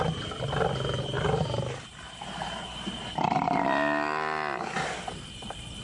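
Lions growling and snarling as they hold down a Cape buffalo bull, with one long bellow falling in pitch about three seconds in and a short snarl near the end.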